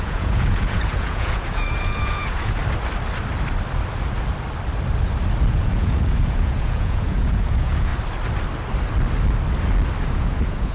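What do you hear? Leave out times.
Wind buffeting an outdoor microphone.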